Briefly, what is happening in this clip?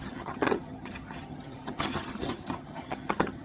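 Small plastic jars of nail glitter being handled and turned in gloved hands: a few light plastic clicks and taps, with soft rustling of the gloves.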